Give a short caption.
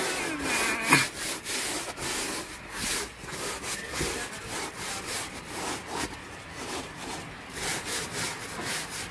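A sponge scrubbing the shampoo-foamed roof lining of a Mahindra Bolero, making a quick back-and-forth rubbing sound.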